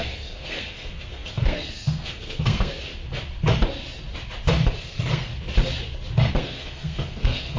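Strikes landing on Muay Thai pads: sharp slaps, about one a second.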